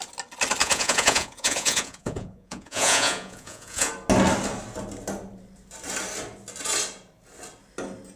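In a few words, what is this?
scraper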